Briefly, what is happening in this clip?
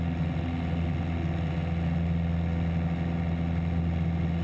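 Piper Super Cub's engine and propeller at full power through the takeoff roll and climb, a steady drone with rushing wind over the wing-mounted camera.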